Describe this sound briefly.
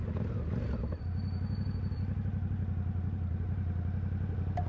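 Ducati SuperSport 939's 937 cc L-twin engine running under way.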